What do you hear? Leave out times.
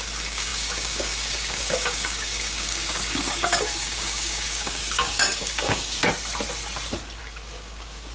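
Mushrooms with garlic and ginger frying in a hot pan, stirred with a wooden spoon: a few knocks of utensils on the pan.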